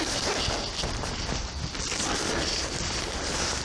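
Rustling of a tent's polyurethane-coated polyester flysheet as its door panel is pulled open and folded back, with one sharp click about a second in.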